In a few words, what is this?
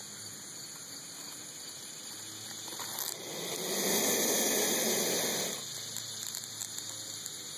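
monitor lizard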